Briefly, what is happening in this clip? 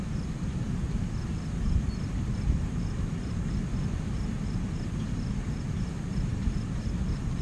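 Steady low outdoor rumble.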